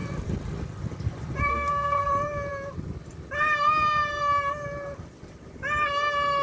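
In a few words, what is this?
cat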